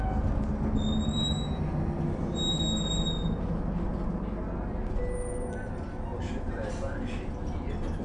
Strozynskiego, Jagielly housing estate, Poznan - squeaky bus 90
ride on a bus line 90. the bus as pretty long and had a bending part in the middle that allows it to take narrow curves. this part of the bus was very squeaky. conversations of the few commuters. usual sounds on the bus, announcer naming the stops, rumble, door beep. (roland r-07 internal mics)
Poznań, Poland, 15 September 2018